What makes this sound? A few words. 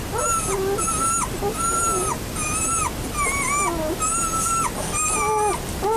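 puppy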